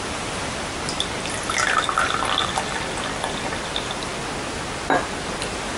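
Tea poured from a ceramic teapot into a ceramic cup: a quiet, short trickle and splash about a second in, lasting about two seconds. A few seconds later comes a single sharp knock, the loudest sound.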